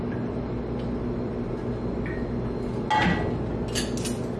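A wire fry basket is set down in a metal bowl: one sharp clank about three seconds in, followed by a couple of light clinks.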